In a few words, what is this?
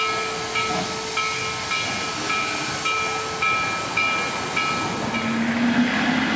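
steam locomotive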